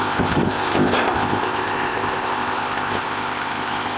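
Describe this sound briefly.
Diesel engine of a 2011 Terex TLB840 backhoe loader running steadily while the machine works its loader and backhoe hydraulics, with a steady high whine over the engine.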